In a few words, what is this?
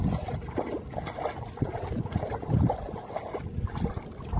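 water splashing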